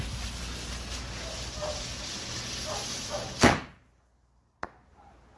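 Fuse of a Dominator 2 Day Parachute with Smoke firework hissing and sparking, then a single sharp bang about three and a half seconds in as the shot launches.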